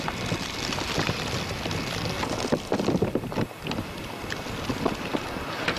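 Steady rush of wind on the camcorder microphone, with a quick cluster of knocks about two and a half seconds in and a few single clicks later.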